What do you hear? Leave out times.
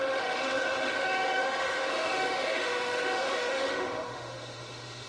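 CSX GE ES44AH freight locomotive sounding its air horn for a grade crossing: two long blasts.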